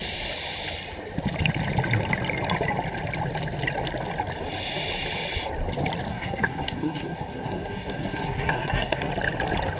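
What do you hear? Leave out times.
A scuba diver's regulator breathing, recorded underwater.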